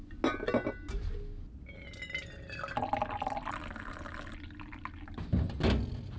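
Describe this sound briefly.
Several knocks and ringing metal clinks.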